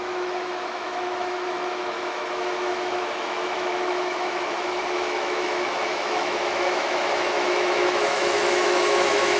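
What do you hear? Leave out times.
DB Cargo class 152 electric locomotive hauling a long container train past on the near track, running in toward a stop signal. The train noise grows steadily louder over a steady hum.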